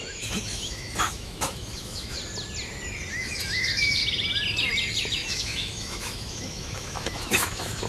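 Birds chirping and calling in rapid, repeated short notes over a steady outdoor hum, with a few sharp knocks and scuffs. The loudest of these come near the end.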